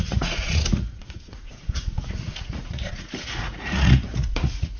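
Cardboard outer box panels being unfolded and pulled apart by hand, scraping and rustling against the tissue paper and the box inside, in irregular bursts with a few dull bumps.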